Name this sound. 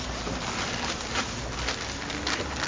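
pouring water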